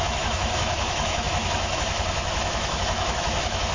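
Honda Click 125i scooter's single-cylinder 125 cc engine idling steadily with the CVT cover off, on a test run after the clutch and belt were refitted.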